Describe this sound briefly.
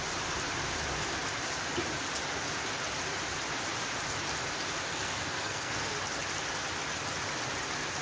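Heavy rain falling steadily onto a paved road and the puddles and runoff covering it, a constant hiss.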